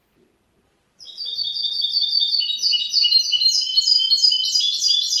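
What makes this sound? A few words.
goldfinch hybrid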